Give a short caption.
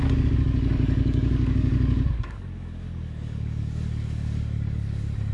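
KTM 1190 Adventure R's V-twin engine running as the motorcycle is ridden, its revs rising and falling with the throttle.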